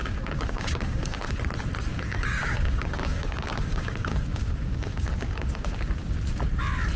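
Crows cawing, with two louder calls about two and a half seconds in and near the end, over a steady patter of raindrops tapping on an umbrella.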